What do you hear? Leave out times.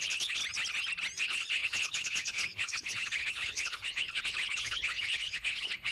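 Yellow-vented bulbuls calling and chattering continuously in a dense chorus of overlapping bubbly calls: a bird-lure track for catching this species.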